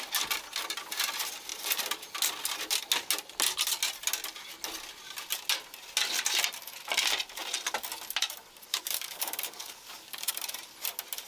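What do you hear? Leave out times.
Thin bamboo strips clicking, rattling and scraping against one another as they are woven by hand into a bamboo hat.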